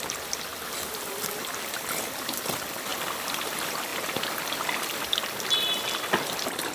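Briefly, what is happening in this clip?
Croquette toast sandwiches sizzling steadily in a vat of hot frying oil.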